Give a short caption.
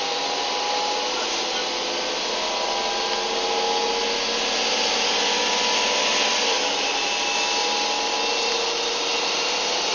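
An S-Bahn train running, heard from the driver's cab.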